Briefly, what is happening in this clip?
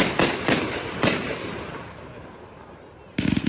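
Fireworks going off in rapid strings of sharp bangs from launches and bursting shells, in three volleys.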